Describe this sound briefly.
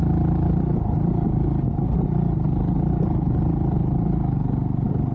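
Honda Monkey 125's single-cylinder four-stroke engine idling steadily, with an even, unchanging note.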